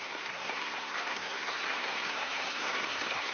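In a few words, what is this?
rushing water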